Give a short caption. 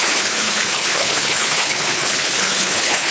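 Fountain jets splashing steadily into a shallow pool: a constant loud rush of falling water.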